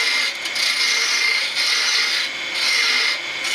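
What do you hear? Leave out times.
Wood lathe spinning a wooden spindle blank while a hand-held turning tool cuts into it.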